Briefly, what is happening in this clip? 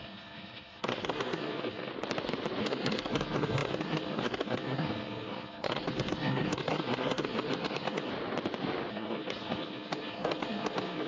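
Fireworks display.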